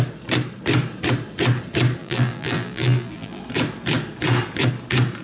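Santoku kitchen knife chopping a green vegetable stalk on a plastic cutting board: a steady run of sharp knocks, about three a second.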